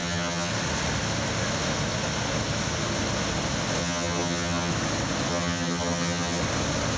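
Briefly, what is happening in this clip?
Claas Lexion combine harvesters running steadily while cutting and threshing rapeseed, a constant loud engine and machinery noise as the nearest combine passes close.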